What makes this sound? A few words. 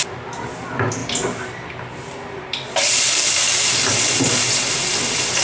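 frying pan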